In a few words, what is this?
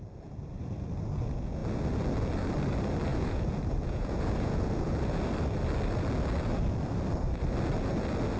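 wind noise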